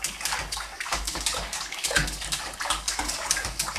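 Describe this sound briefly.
Bathtub water splashing and sloshing without pause as an apple-head Chihuahua dog-paddles.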